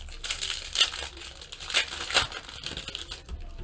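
Foil trading-card pack wrapper crinkling as it is handled, with a few sharper crackles about one and two seconds in.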